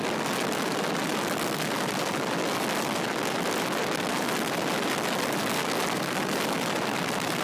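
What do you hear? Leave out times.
Yellowfin 24 bay boat running at speed on Yamaha outboard power: a loud, steady rush of wind and water noise that does not let up.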